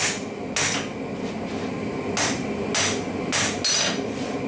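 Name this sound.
hammer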